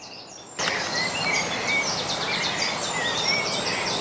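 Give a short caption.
Many small birds singing in a dawn chorus: overlapping chirps, whistles and short trills over a steady outdoor hiss.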